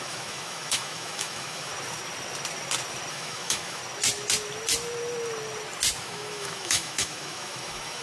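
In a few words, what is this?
knocking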